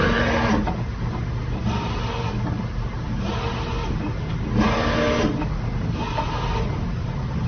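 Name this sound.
3D printer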